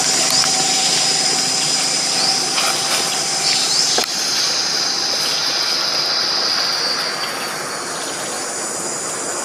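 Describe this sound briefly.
Steady high-pitched insect drone in forest.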